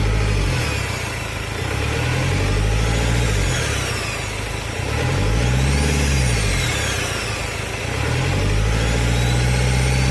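Car engine being revved up and down several times, held high near the end, on the test run of a freshly rebuilt turbocharger fitted with its compressor inlet open. A high turbo whine rises and falls with each rev.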